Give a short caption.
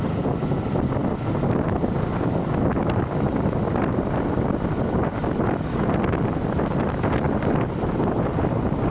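Steady, loud wind rush buffeting the microphone of a motorcycle rider moving at speed.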